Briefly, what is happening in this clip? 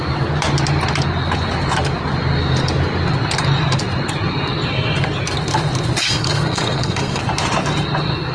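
Scattered clicks and light knocks of wires and a plastic magnetic contactor being handled and fitted during electrical wiring.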